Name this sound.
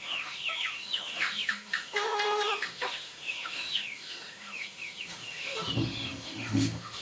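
birds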